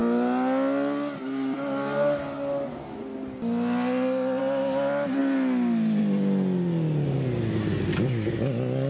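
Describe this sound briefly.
Suzuki GSX-R 750 inline-four racing engine pulling hard up through the gears and revving high, its pitch climbing in long sweeps and dropping back several times as the bike shifts and slows for bends. The sound jumps abruptly a few times.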